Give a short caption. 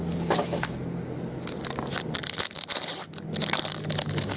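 Trading-card pack wrappers being torn open and crinkled, with rustling, scraping and clicks as the cards are pulled out and handled.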